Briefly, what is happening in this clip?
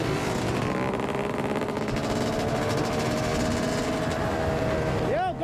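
Dirt bike and ATV engines running and revving close by in a moving pack, their pitch wobbling and gliding up and down.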